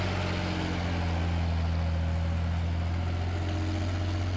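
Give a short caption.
Ursus 1214 tractor's six-cylinder turbo diesel engine running steadily under load while pulling a plough through the field.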